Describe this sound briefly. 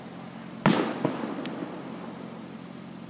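Aerial fireworks shells bursting.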